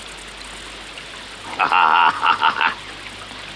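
A man laughing heartily about two seconds in: one long burst, then a few short, chopped 'ha's.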